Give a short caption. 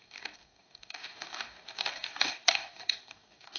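Plastic packaging insert rustling and crinkling.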